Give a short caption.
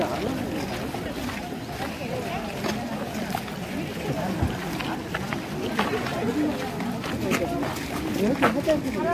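Indistinct chatter of several people talking along a busy walking path, voices at a distance rather than close to the microphone.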